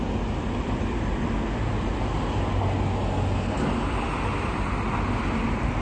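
Steady outdoor city traffic noise, an even wash of road vehicles with no single vehicle standing out, and one sharp click near the end.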